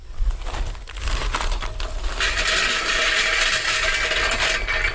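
Charcoal briquettes poured from a plastic bag into a PK GO grill's cast aluminium bowl, clattering and rattling as they land. A few scattered clicks come first, then a steady heavy clatter from about two seconds in.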